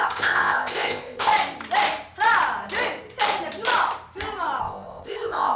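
A group of women chanting a rhythm game together while clapping their hands and slapping their knees in time, roughly two claps a second.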